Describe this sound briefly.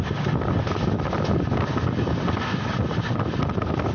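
Steady running noise of a passenger train moving at speed, with wind rushing on the microphone.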